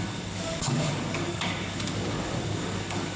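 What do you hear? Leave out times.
NER3D-3 3D CNC wire bending machine at work bending metal wire: a steady low machine hum with a few sharp clicks from the bending head.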